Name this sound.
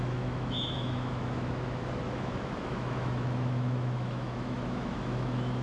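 machine hum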